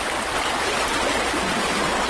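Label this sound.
rushing noise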